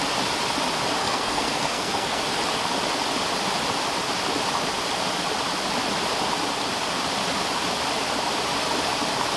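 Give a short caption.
Waterfall cascading down a rocky slope into a boulder-strewn stream: a steady, unbroken rush of falling water.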